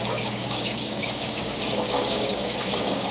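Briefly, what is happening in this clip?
Water running and splashing steadily into a pond, with a steady low hum underneath.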